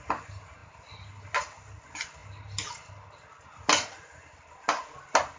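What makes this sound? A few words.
spatula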